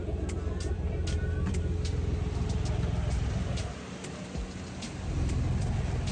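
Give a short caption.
A boat's engine running steadily under way, a low drone with wind and water rushing past and scattered light ticks.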